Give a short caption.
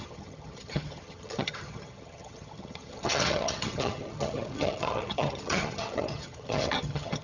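Knocks, clicks and clatter of a man climbing a stool and hooking gravity boots over an overhead bar.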